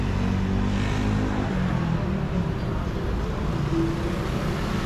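Street traffic: a nearby motor vehicle's engine running with a steady low hum that drops away a little under two seconds in, over a constant wash of road noise.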